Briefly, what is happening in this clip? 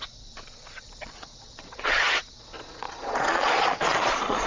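Plastic snow sled scraping across concrete as it is dragged by a rope under a giant watermelon, in two long pulls with a short scrape between them.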